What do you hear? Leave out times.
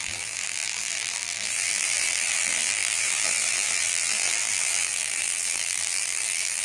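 Sliced tomatoes and chopped onion sizzling in hot oil in a non-stick pot, stirred with a wooden spoon that gives faint taps against the pan.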